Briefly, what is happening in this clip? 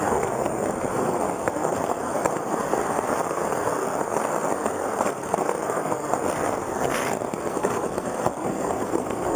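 Onboard audio of an FPV Raptor foam RC plane in flight.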